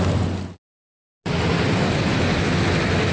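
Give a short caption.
Street ambience of road traffic and indistinct background voices, in several short stretches separated by brief silent cuts.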